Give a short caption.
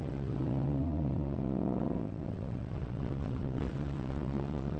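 Twin-turbo Nissan 350Z's V6 engine under hard driving, its note climbing and falling several times as the car accelerates and backs off.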